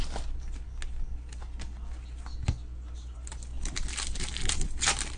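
Foil trading card pack wrapper crinkling and crackling as it is handled and torn open, with a sharp click about halfway and the loudest bursts of crinkling shortly after, over a steady low hum.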